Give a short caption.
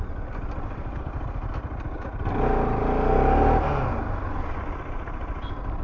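Motorcycle engine running with wind rushing past as the bike is ridden along a road.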